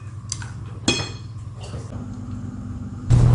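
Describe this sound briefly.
Wooden chopsticks stirring thick fermented fish sauce in a ceramic bowl, with irregular light clicks and taps against the bowl.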